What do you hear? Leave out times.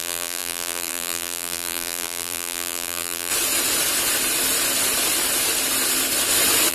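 Homemade corn cracker made from a biscuit tin, driven by an electric motor, running steadily while it grinds dried corn kernels into cracked chicken feed.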